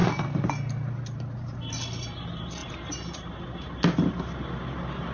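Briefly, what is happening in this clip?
Chopped spices and mustard seeds dropped into a stainless-steel mixer-grinder jar.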